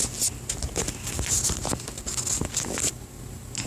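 Close rustling and crackling of a dog's fur and muzzle rubbing against the phone's microphone, stopping about three seconds in, with one more faint click near the end.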